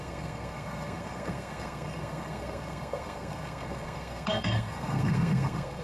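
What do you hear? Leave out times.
Wooden spatula stirring and scraping chopped vegetables in a nonstick frying pan, with scattered light knocks.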